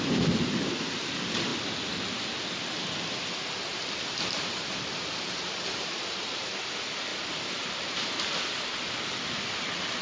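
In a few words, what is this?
thunderstorm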